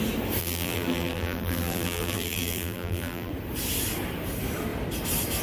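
Double-stack container cars of a freight train rolling past, with the steady noise of steel wheels running on the rails.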